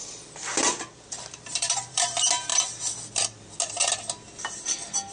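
Metal camping cookware being handled and set down on a table: a canteen cup, stove and lid clinking and clattering in a string of separate knocks, the loudest about a second in.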